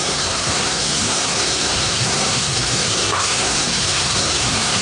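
Freshly serviced Märklin 3021 H0 model diesel locomotive running along the layout track with its coaches: a steady whirring hiss from the motor and wheels on the rails, with one brief sharp squeak a little over three seconds in.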